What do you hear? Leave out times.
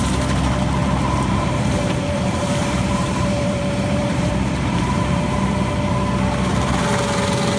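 Cat 308E mini excavator's diesel engine running steadily under hydraulic load while it works a mowing bucket along a ditch bank, with a steady whine over the engine.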